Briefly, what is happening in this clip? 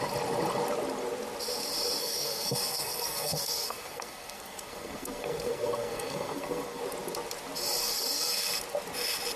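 Scuba diver breathing through a regulator underwater.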